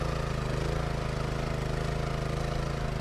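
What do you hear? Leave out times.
Small engine of a two-wheeled walking tractor running steadily under load as it pulls a plough through hard, compacted soil.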